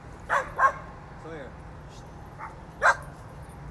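A dog barking: two quick barks about half a second in, then one more about three seconds in.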